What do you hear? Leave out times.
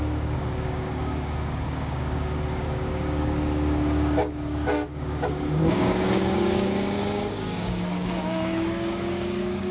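Chevrolet Camaro's engine running steadily alongside a pickup truck.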